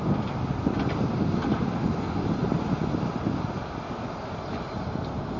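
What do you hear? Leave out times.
Boeing 737-700's twin CFM56-7B turbofans at takeoff thrust as the jet lifts off and climbs away.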